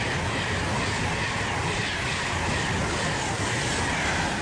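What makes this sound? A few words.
train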